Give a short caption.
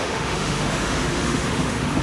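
Steady street traffic noise with a car horn, mixed with a few sharp clinks of metal kebab skewers being handled at a charcoal grill.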